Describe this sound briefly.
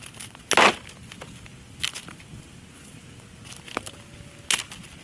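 Firewood being split with an axe.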